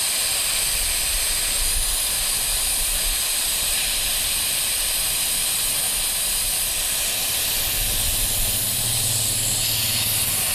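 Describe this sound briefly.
A plasma cutter runs with a steady, loud hiss as it cuts through thick steel bar.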